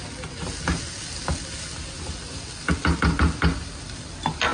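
Garlic and red chilli paste sizzling in oil in a non-stick frying pan, stirred with a plastic slotted spatula that scrapes and knocks against the pan. A quick run of about five knocks comes about three seconds in, with one more near the end.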